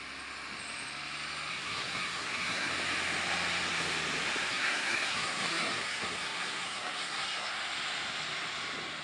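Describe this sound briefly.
City transit bus passing close as it pulls through a turn.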